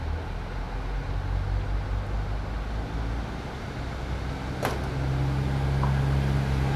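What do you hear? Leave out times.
KiHa 40-series diesel railcar engines: a steady low idle.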